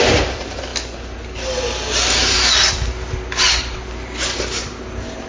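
Handling noise: a plastic blister card of screws and bolts and a paper instruction manual rustling and clattering, loudest in one short burst near the start, with further brief rustles later.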